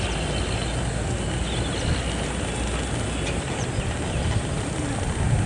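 Outdoor ambience: a steady low rumble with a few faint, short high bird chirps.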